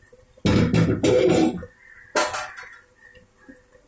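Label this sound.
water pouring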